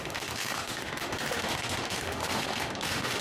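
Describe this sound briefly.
Thin clear plastic bag crinkling and crackling continuously as hands grip and turn the speaker wrapped inside it, a dense run of irregular small crackles.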